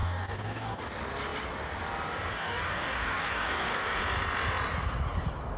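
Subaru Impreza's flat-four boxer engine revving under load while the car slides through snow. It is loud at first and fades about a second in as the car moves away, then builds again near the end as the car swings back.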